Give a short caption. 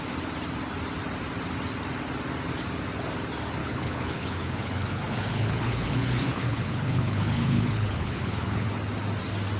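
Steady rush of flowing river water.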